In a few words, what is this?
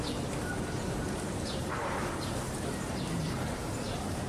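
bird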